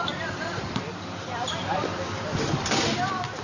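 A basketball bouncing, with a few sharp thuds, the loudest about two and a half seconds in, over background voices.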